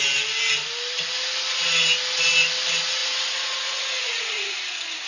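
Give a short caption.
Angle grinder with a cut-off disc cutting through a steel pipe: a steady motor whine under a hissing grind.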